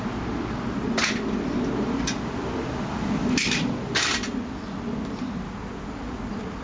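A metal futon frame being folded down from couch to flat bed: a few sharp clicks and clunks from its hinge mechanism and slatted deck. The two loudest come close together about three and a half seconds in. A steady low hum runs underneath.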